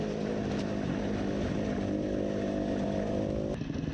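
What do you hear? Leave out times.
Dirt bike engine running loud as the bike is ridden, its pitch rising and falling with the throttle and gear changes.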